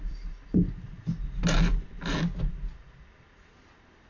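Handwork at a tapestry loom with a wooden-handled tapestry beater: a sharp knock about a second in, then two short rasping scrapes, over a low rumble that stops about three seconds in.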